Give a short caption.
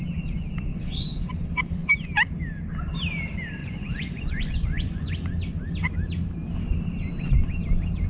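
Songbirds singing a dawn chorus of repeated down-slurred whistles and chirps.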